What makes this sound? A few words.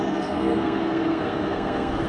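lathe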